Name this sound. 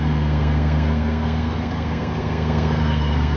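truck engine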